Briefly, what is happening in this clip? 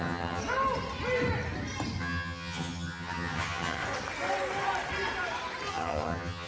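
A basketball dribbled on a hardwood gym floor during play, with the voices of players, coaches and spectators calling out over it in the gym.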